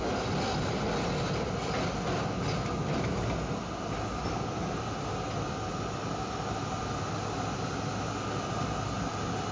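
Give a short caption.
R32 subway train running through a tunnel, heard from inside the car: a loud, steady rumble of wheels on rail and running gear.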